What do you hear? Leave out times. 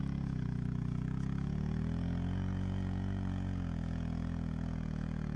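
Big single-cylinder dual-sport motorcycle engine running at low revs, its pitch wavering gently up and down with the throttle.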